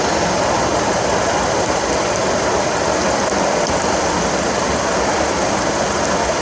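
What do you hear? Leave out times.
Steady outdoor background noise with no distinct events, only a few faint ticks.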